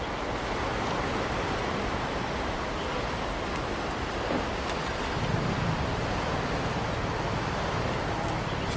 本福村, Hsiao Liouciou Island - Waves and tides
Waves and tides, Birds singing
Zoom H2n MS+XY